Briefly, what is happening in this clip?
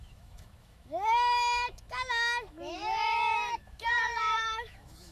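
A child singing a short wordless tune in held notes.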